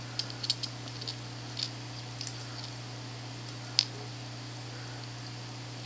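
Small dog crunching dry kibble off a tile floor: a scatter of short crisp clicks and crunches in the first couple of seconds, then one sharper click about four seconds in. A steady low hum runs underneath.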